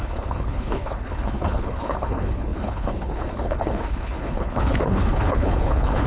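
A 4x4 driving slowly along a rough unsurfaced track: a steady low rumble with frequent short knocks and rattles. About five seconds in the sound turns suddenly louder and brighter.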